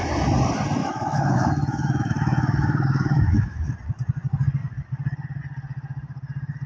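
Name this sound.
motor vehicle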